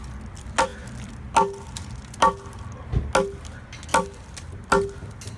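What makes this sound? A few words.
tomahawk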